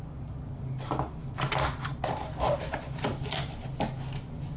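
Trading cards, plastic card holders and a small cardboard card box being handled: scattered light taps, clicks and rustles, the sharpest about two seconds in.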